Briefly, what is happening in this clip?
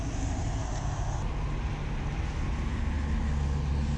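Road traffic.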